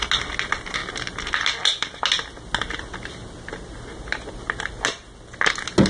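Clear plastic toy packaging crinkling and crackling as it is handled and opened by hand: irregular crackles with a few louder snaps.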